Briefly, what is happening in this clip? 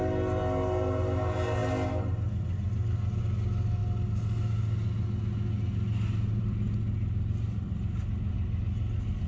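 Diesel freight locomotive's horn sounding in blasts with short breaks.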